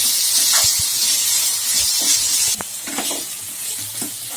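Raw potato cubes sizzling in hot oil in a frying pan while a spatula stirs them, scraping and knocking against the pan. The sizzle drops sharply a little under three seconds in.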